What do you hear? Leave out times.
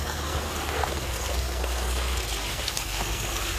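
Ford Explorer SUV rolling slowly through deep wet mud, its tyres sloshing and squelching over a low engine rumble, growing louder as it draws near.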